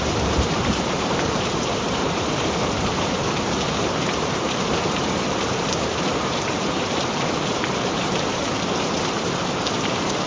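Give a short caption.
Steady rain falling, an even hiss of many drops.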